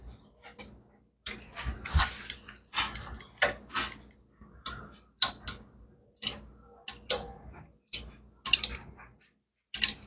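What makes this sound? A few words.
hand tools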